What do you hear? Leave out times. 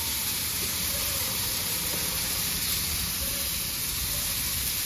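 Vegetables frying in a hot iron wok on the stove: a steady sizzling hiss with a low rumble underneath.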